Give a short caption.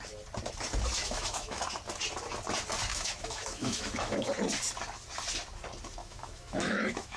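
Eight-week-old miniature schnauzer puppies playing, with short puppy yips and whines.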